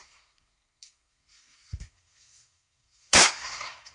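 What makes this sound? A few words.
pistol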